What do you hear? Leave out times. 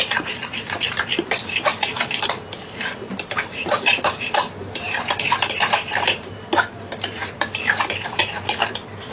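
A spoon stirring thick semolina and yogurt batter in a bowl.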